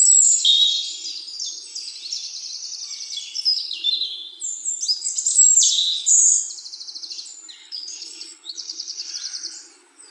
Soundscapes > Nature
Various Birds 1
A previous recording but edited using RX 11.
birds, field-recording, ambience, nature